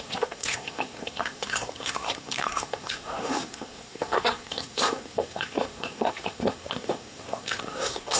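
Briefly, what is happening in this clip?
Eating sounds of braised spicy chicken: irregular wet mouth smacks, clicks and bites as meat is chewed and nibbled off a small bone held in the fingers.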